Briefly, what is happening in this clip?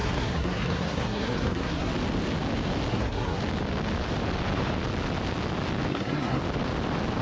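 Loud, steady rush of airflow buffeting the microphone of a camera worn by a wingsuit pilot in full flight.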